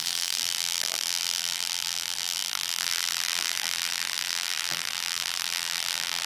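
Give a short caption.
Raw seasoned chicken fillets sizzling as they go into a hot frying pan of caramelized sugar.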